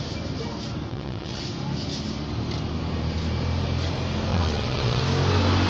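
A motor vehicle engine running steadily, a low hum that grows louder toward the end.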